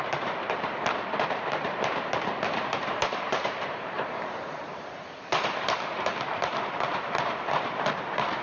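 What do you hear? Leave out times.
Valencian mascletà: a dense, continuous rattle of firecrackers with louder single bangs on top.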